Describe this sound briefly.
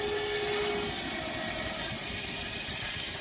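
Shingle mill's large circular saw cutting wooden shingles from a block.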